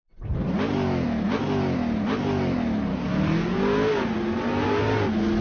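Car engine revving, its pitch climbing and dropping several times in a row, starting abruptly just after the beginning.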